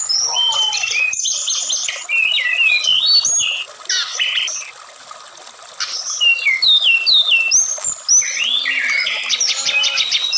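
Brown-chested jungle flycatcher singing a varied run of quick high whistles, slurred notes and fast trills, with a short pause about five seconds in. Faint running stream water underneath.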